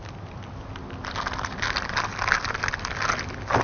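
Thick blended marinade pouring from a blender jar into a plastic zip-top bag of short ribs, the bag crinkling as it is held open; the irregular pouring and crinkling start about a second in.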